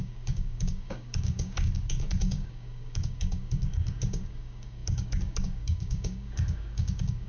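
Typing on a computer keyboard: a quick, irregular run of key clicks, with a brief pause about three seconds in.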